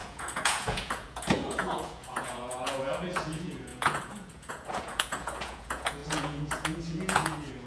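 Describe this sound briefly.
Table tennis multiball practice: a rapid, irregular run of sharp clicks as celluloid-type plastic balls are struck by rubber-faced paddles and bounce on a STIGA table.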